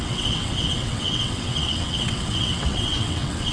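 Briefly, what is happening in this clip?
A cricket chirping steadily.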